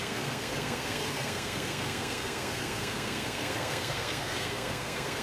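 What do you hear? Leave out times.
Fish-processing line running: steady rushing machine noise from the stainless-steel machinery and plastic conveyor belt, with a low hum underneath.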